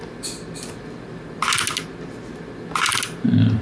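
Computer keyboard keys clicking in two short clatters about a second and a half apart, as the Command-Z undo shortcut is pressed. A short low sound follows just after the second clatter.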